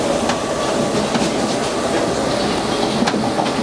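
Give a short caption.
Interior of a former Tokyo Marunouchi Line subway car running on Buenos Aires Line B: a steady rumble of wheels on rail with faint rail-joint clicks and a whining tone that drifts slightly in pitch.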